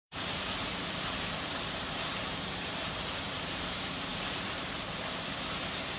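Water jetting from a pipe outlet into standing water: a steady splashing rush that starts suddenly a moment in.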